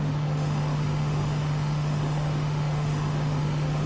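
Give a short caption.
A small aircraft's engine drones steadily in flight during a descent, with a strong low hum and fainter tones over a constant rush of noise.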